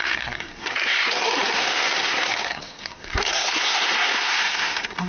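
Dry kibble poured from a plastic scoop into a black plastic feeder, a steady rattling rush of pellets in two long pours with a short break about three seconds in.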